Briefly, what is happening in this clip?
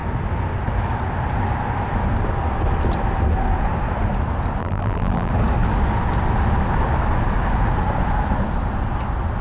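Steady drone of road traffic: a low rumble with a constant, slightly wavering hum running through it, and a few faint ticks.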